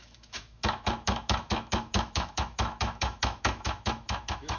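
Meat mallet pounding a ribeye steak through a plastic zip-top bag on a wooden cutting board, using the ridged face. After a short lull the blows start again under a second in and run on fast and steady, about five a second, each with a dull thump.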